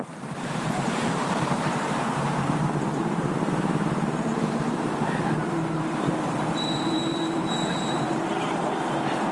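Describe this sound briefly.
Steady city traffic noise heard from a moving bicycle.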